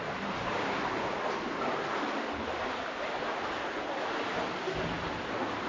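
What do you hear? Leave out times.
Water sloshing and splashing as cavers wade knee-deep through a flooded cave passage, steady throughout, with a few dull low knocks.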